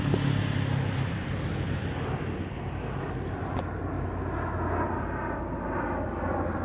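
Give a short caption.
Lockheed C-130 Hercules four-engine turboprop transport flying over, a steady drone of engines and propellers with a slowly shifting, phasing quality as it passes.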